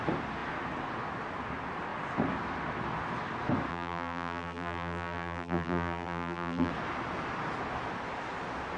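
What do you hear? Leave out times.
Distant fireworks bursting: about ten sharp bangs at irregular intervals, over a steady hum of city and traffic noise.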